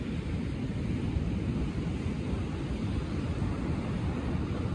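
Wind rumbling on the microphone over the steady wash of surf breaking on the beach.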